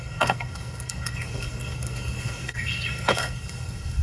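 Camp cookware being handled on a tabletop as a metal kettle is lifted off a gas stove and set down: two sharp knocks, one about half a second in and a louder one about three seconds in, with a few light ticks between.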